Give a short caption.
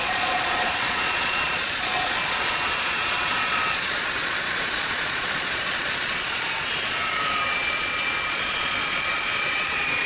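Angle grinder with a cut-off disc cutting through a steel motorcycle brake disc: a loud, steady, high grinding whine.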